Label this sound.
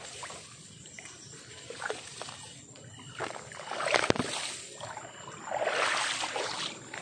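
grass rustling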